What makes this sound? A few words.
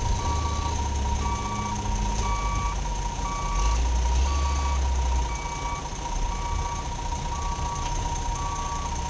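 truck engine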